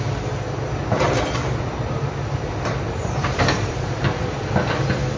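Hitachi EX200 hydraulic excavator working at a distance: a steady low diesel engine drone with irregular clanks and creaks, and a brief high squeal about three seconds in.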